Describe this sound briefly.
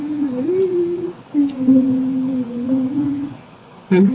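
A person humming a tune, holding notes that step up and down in pitch.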